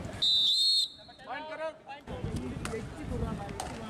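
A referee's whistle blown once, a loud shrill blast of about half a second near the start. It is followed by a brief shout and outdoor crowd voices with a few sharp clicks.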